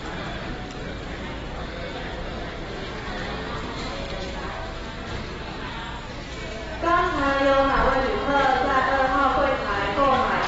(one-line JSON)
{"title": "Hsinchu Station - In the station hall", "date": "2017-01-16 10:17:00", "description": "In the station hall, Traffic sound, Station Message Broadcast sound", "latitude": "24.80", "longitude": "120.97", "altitude": "28", "timezone": "GMT+1"}